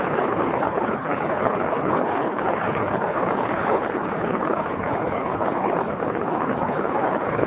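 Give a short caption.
Onboard-camera audio of an FPV Raptor RC plane in flight: a loud, steady rush of wind and propeller noise, with a faint motor whine that wavers slightly in pitch.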